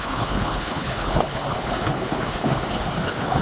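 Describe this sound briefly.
A 10.25-inch-gauge miniature steam train, locomotive and passenger coaches, running past.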